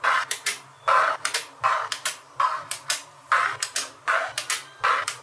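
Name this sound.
magnetic balls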